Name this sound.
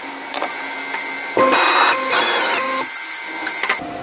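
CNC mill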